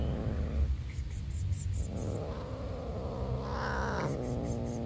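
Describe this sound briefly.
Black long-haired stray cat growling low and rough in several drawn-out stretches.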